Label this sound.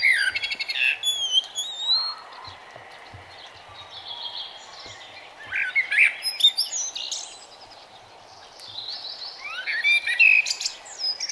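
bird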